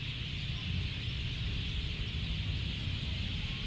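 A large flock of roosting birds chattering overhead: a dense, continuous high-pitched din with no break, over a low rumble.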